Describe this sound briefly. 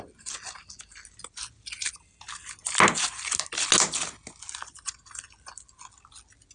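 Glossy slime handled by hand: squeezed and stretched, giving irregular bursts of sticky crackling and sharp popping clicks.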